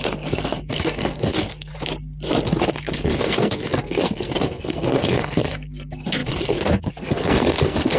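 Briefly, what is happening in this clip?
Brown paper, packing tape and cardboard of a parcel being ripped and crinkled as the box is torn open by hand, in irregular bursts of tearing and rustling.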